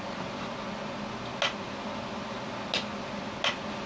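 Computer mouse button clicking: three short, sharp clicks spread over about two seconds, over a faint steady hiss.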